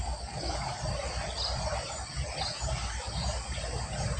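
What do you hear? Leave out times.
Outdoor background of insects droning steadily over a low rumble.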